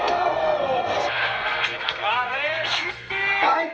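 Mainly speech: an excited man's voice rising and falling in pitch, over the steady background crowd noise of a televised football match.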